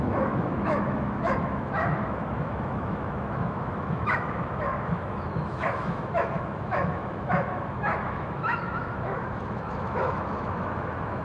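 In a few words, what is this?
dog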